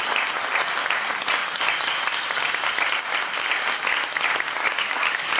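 Theatre audience applauding: many hands clapping in a dense, steady stream at the close of a performance.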